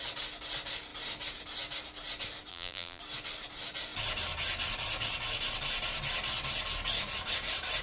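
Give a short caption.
Abrasive sanding stick scraping back and forth along a steel knife blade in quick, even strokes, hand-sanding the blade.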